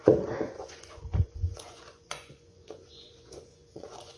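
A spoon beating thick chocolate cake batter in a stainless-steel bowl: irregular soft clicks and scrapes of the spoon against the bowl, with a couple of low thumps about one and a half seconds in.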